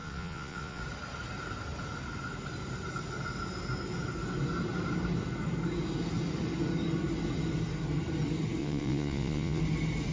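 Queensland Rail electric multiple-unit train approaching along the track, its rumble and low hum growing steadily louder as it nears. A steady high ringing runs through the first half.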